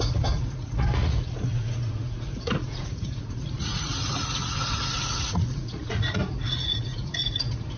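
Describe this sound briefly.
Kitchenware being handled: a spoon, a glass bowl and metal pot lids clinking and knocking in many short taps.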